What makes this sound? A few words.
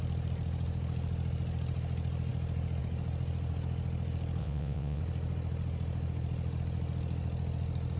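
boat engine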